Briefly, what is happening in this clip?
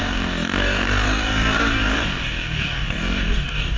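KTM motocross bike engine heard on board, revving up and down again and again as the rider accelerates, shifts and rolls off through the corners, with scattered knocks from the bike over the rough track.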